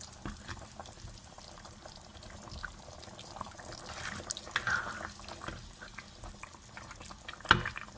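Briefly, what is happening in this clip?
Chicken and potato curry bubbling in a wok, with small pops and a spatula clicking and scraping against the pan as it is stirred.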